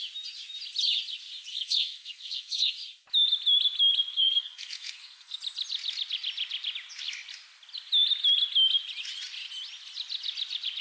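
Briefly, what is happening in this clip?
Birds chirping and trilling, high-pitched.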